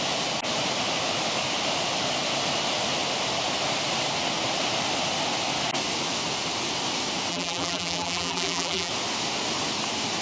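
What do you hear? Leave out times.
Steady rush of white water: a mountain stream tumbling over rocks and small waterfalls.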